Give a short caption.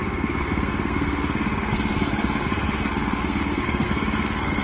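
Portable band sawmill's small engine running steadily at a constant speed.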